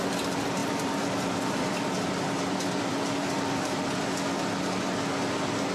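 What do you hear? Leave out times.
Olive oil mill machinery running steadily: a loud, even mechanical noise with a constant low hum.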